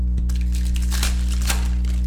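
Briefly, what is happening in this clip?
Foil trading-card pack wrappers crinkling and tearing as they are ripped open by hand, over a steady low hum.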